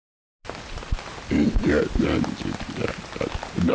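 A brief dead silence, then steady hiss with faint, muffled voice-like sounds in which no words can be made out, and two low thumps about a second in.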